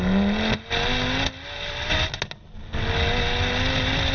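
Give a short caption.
Heavily modified, decatted Ford Focus RS turbocharged 2.5-litre five-cylinder accelerating hard up through the gears: the engine note climbs in each gear, with short breaks at the shifts.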